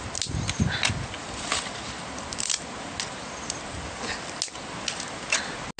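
Dry twigs and small sticks clicking and knocking as hands handle and stack them into a fire lay, with a few low knocks about half a second in and about eight sharp, irregular clicks.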